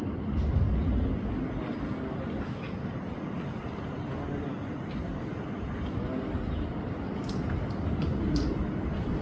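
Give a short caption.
Uneven low rumbling background noise with a few faint clicks.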